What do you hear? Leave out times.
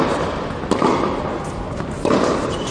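A tennis rally on an indoor hard court.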